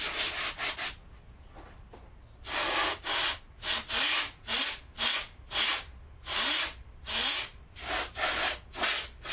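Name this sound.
air blow gun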